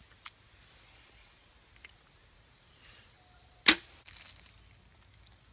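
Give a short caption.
A Browning Micro Midas compound bow shooting field-tipped arrows, heard as a series of sharp cracks spaced irregularly. A steady high insect drone runs underneath and breaks off at each edit.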